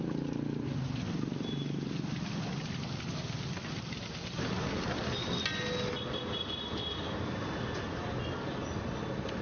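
Busy street ambience: steady traffic noise with indistinct background voices. The sound bed changes abruptly about four and a half seconds in, and short high tones come and go after that.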